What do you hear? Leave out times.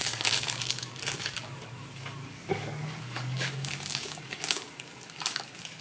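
Fresh green leaves crinkling and rustling in hands as they are folded and pushed into the open end of a bamboo tube, in irregular bursts.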